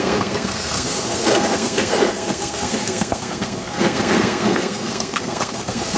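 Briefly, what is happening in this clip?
Skiing down the snow of an indoor ski slope: a continuous scraping hiss of sliding over snow that swells and eases, with rumble from the moving camera.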